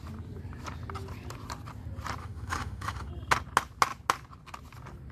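Hard plastic toy racing car handled and turned over in the hands: a series of light plastic clicks and knocks, with four sharper clicks in quick succession past the middle.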